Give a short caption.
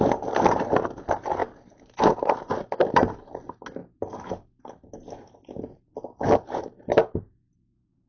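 Close handling noise.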